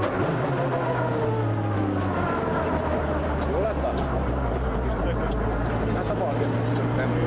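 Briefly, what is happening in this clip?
Ford Focus WRC rally car's turbocharged four-cylinder engine heard from inside the cabin, its pitch rising and falling with throttle and gear changes at moderate speed.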